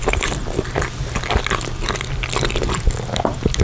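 Close-miked chewing of a mouthful of homemade banana cake, with many small mouth clicks throughout.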